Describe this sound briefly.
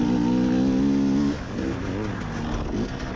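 300 cc two-stroke enduro motorcycle being ridden, its engine revving up and down over and over as the rider works the throttle.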